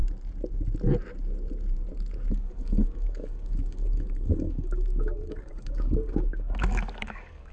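Underwater sound picked up by a diving camera: water gurgling and washing around it, with many irregular knocks and a louder rush of noise about six and a half seconds in.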